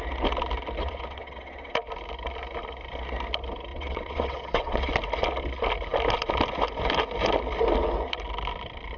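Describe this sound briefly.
Wind rumble on the microphone and a mountain bike rattling over a rough dirt trail at speed.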